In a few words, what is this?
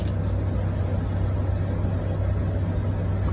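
foil wrapper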